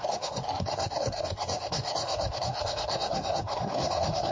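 A lottery scratchcard's coating being scratched off with rapid, even back-and-forth strokes.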